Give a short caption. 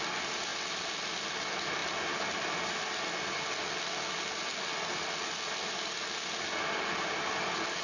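Hoover WindTunnel self-propelled bagless upright vacuum (model U6630) switched on.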